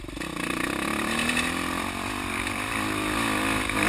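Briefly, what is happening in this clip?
Off-road dirt bike engine revving up and down over and over as the throttle is opened and closed along a twisting trail.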